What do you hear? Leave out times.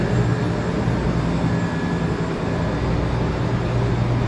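Steady low hum of grocery-store freezer and cooler cases running, with a light hiss over it.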